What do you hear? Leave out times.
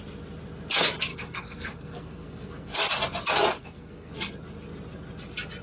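Scrap metal being handled in the back of a van: scattered clanks and clinks of steel pieces knocking together.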